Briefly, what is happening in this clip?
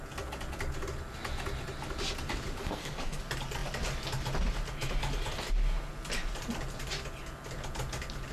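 Rapid typing on a laptop keyboard: a steady stream of soft key clicks with a few harder taps, over a low room hum.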